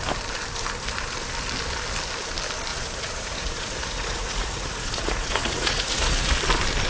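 Gravel bike tyres rolling over a gravel towpath: a steady crackling hiss with scattered small clicks, over a low rumble of wind on the microphone that grows near the end.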